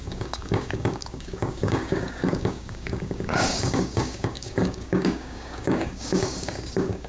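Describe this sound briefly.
Small screw being turned by hand with a long screwdriver into a 3D-printer extruder and fan mount: a run of irregular small clicks and scrapes of metal on plastic.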